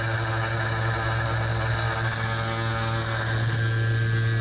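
775 spindle motor of a CNC 2417 engraver running at a steady hum, about 6000 rpm, while a small carbide ballnose end mill engraves anodized aluminium.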